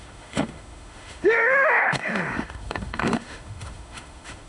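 A hard plastic tackle box, a Legend Fishing Gear box under crash test, is slammed down onto the ground. A loud strained grunt with a rising pitch comes about one and a half seconds in, then one sharp crack of impact, then a few lighter knocks as the box and its contents settle.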